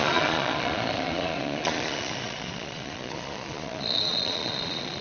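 Badminton hall: two sharp racket hits on a shuttlecock, about two seconds apart, over the hall's steady background noise. About three and a half seconds in, a steady high-pitched tone begins and holds for about a second and a half.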